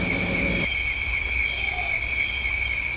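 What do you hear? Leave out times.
Insects chirping.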